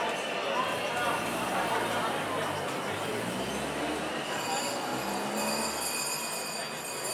Zagreb, demonstrations for Varsavska - against devastation
demonstrations in center of Zagreb against devastation of the public pedestrian zone for private interest
City of Zagreb, Croatia, 19 July 2010